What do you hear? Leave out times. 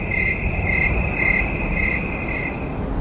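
Crickets chirping at night.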